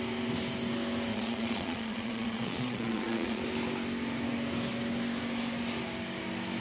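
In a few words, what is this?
bag making machine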